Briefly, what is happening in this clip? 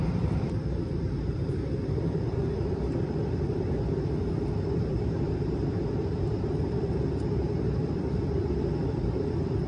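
Jet airliner cabin noise from a window seat over the wing: a steady, loud low rumble of the engines and airflow during the descent toward landing.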